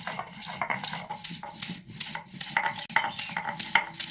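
Stone roller (batta) rocking and scraping on a stone grinding slab (sil-batta) as garlic, green chilies and spices are wet-ground into masala: a quick, steady run of gritty stone-on-stone strokes.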